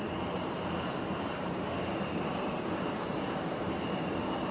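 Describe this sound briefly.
Steady rumble of a subway train running beneath the street, coming up through the sidewalk ventilation grates, with a faint high wheel squeal coming and going over it.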